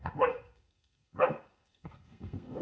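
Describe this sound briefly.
Dogs in rough play.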